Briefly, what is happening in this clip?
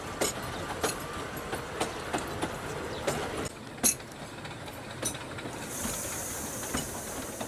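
Narrow-gauge Talyllyn Railway carriage running along the track, heard through an open window: a steady rumble with frequent clicks of the wheels over the rail joints.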